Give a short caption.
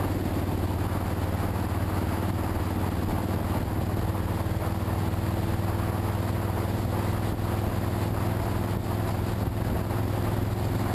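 Motorcycle engine running steadily at cruising speed, holding an even low drone with no revving, over a constant rush of wind and road noise.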